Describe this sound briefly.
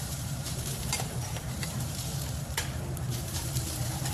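Two metal spatulas scraping and clacking against a steel teppanyaki griddle as fried rice is chopped and turned, with sharp irregular clacks over the steady sizzle of the rice frying.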